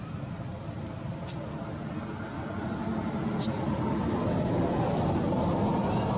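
A road vehicle passing: a low rumble that swells to its loudest about four and a half to five and a half seconds in and then eases off, with two faint clicks earlier on.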